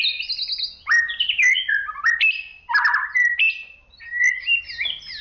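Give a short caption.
Male white-rumped shama singing loudly: a rapid run of varied whistled phrases, slurred notes and chattering trills.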